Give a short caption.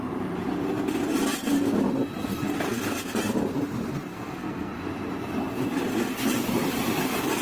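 Deutsche Bahn ICE electric train rolling slowly along a station platform: a steady rumble from the running gear, with sharp wheel clacks over the track at irregular intervals.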